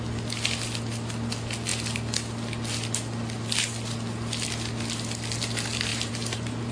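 Plastic courier mailer bag crinkling and rustling in the hands as it is turned over and handled, with scattered short crackles over a steady low hum.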